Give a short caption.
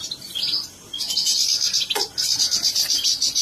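Caged European goldfinches singing.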